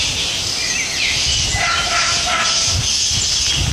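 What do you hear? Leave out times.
Birds chirping and singing in deciduous woodland, many short repeated calls overlapping.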